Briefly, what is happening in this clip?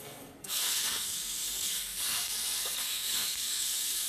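Laser tube-cutting machine (2 kW) cutting 1 mm stainless steel square tube.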